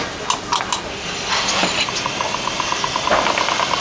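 Hansen Mini-spinner electric spinning wheel with a WooLee Winder flyer running briefly to put more twist into the yarn: a few clicks, then a quick, even ticking for about two seconds.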